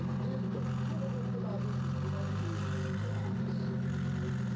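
Modified Audi R8 GT's twin-turbocharged V10, tuned to about 1050 hp, idling loudly and steadily, with a small change in pitch a little over two and a half seconds in.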